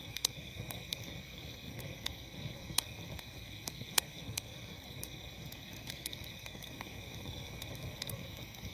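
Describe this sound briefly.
Wood campfire crackling, with sharp irregular pops and snaps, over a steady high-pitched chorus of night insects trilling.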